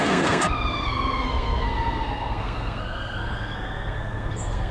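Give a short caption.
LMS Fowler 3F 'Jinty' 0-6-0 tank engine hauling coaches, approaching and passing: a fast beat of steam exhaust and the clatter of wheels over rail joints, growing louder to a peak.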